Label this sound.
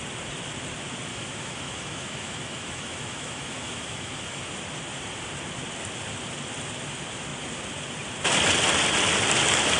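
rushing water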